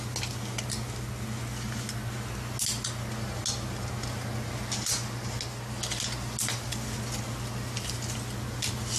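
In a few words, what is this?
hand tools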